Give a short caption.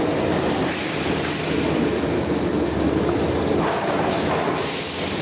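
Copper tube cutting and end-forming machine running, with copper tube fed through its roller straightener: a steady mechanical clatter with a few sharp clicks.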